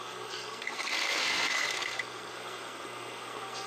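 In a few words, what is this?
sewing machine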